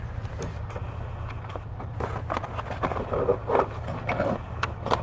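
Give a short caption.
Metal wrenches clinking and rattling as they are handled in a cloth tool roll.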